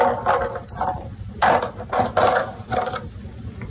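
Plastic tomato container knocked about and tipped over on a rug by a cat pawing at it for treats: a string of about seven short plastic knocks and rattles, the loudest a little before halfway.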